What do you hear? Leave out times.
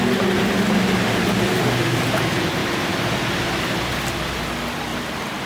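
Creek water splashing and churning as a long stick is pushed through it and levered under a submerged rock, over the steady rush of the creek.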